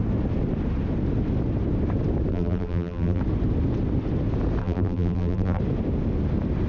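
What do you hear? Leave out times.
A car driving on a wet road in rain: a steady low rumble of tyres and wind noise, with a few faint ticks.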